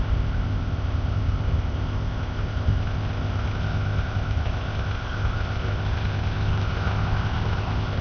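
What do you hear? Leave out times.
Road traffic on a city street.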